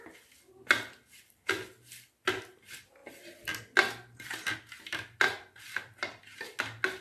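Fingers mixing ground spice powders and lemon juice into a paste on a stainless steel plate, scraping and rubbing on the steel in short, irregular strokes, about two a second.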